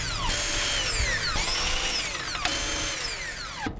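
Cordless impact wrench zipping out the wheel bolts of a car, in spells of about a second each with short breaks, its whine falling in pitch during each spell.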